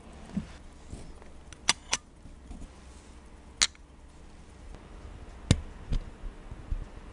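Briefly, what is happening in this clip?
Scattered sharp metallic clicks and light taps, about seven in all, from a stainless-steel Longines automatic watch and its bracelet being handled.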